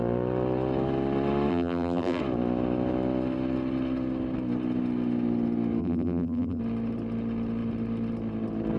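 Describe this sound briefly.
Sport motorcycle engine at racing speed, rising in pitch under hard acceleration and falling away between.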